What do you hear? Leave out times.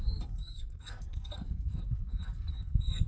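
Dog whining in short, high-pitched whines repeated over and over, with a steady low rumble underneath.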